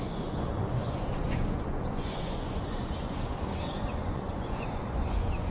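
A baitcasting reel (Daiwa CR80) being cranked through a retrieve, its gears whirring faintly in short spells, over a steady low rumble.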